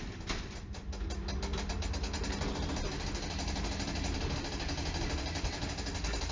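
Ghost train car rattling and rumbling along its track, with a few sharp knocks in the first second.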